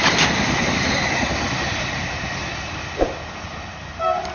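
Passenger train rolling past on the rails, its steady noise fading as the last carriages go by and the train moves away. A few short clicks and brief tones come near the end.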